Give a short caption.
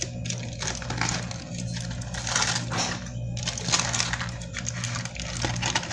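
Aluminium foil wrapper being pulled open and unfolded by hand, crinkling and crackling in irregular bursts over a steady low hum.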